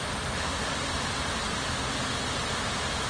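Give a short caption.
Muddy flash-flood water rushing across a desert riverbed and pouring over a bank ledge into the channel below: a steady, even rush of water.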